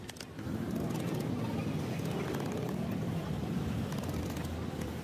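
A few quick light hammer taps on the wooden frame around the steel core of a home-built welding transformer. About a second in, a steady low engine rumble, like a vehicle running close by, starts and covers the rest.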